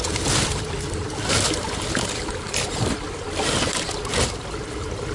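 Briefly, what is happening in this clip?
RC rock crawler creeping over sticks and dead leaves: irregular crackles and snaps of twigs and leaf litter under its tyres, over the trickle of shallow creek water.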